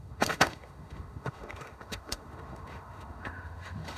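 A few sharp clicks and knocks, two close together about half a second in being the loudest, then fainter ones, over a steady low rumble.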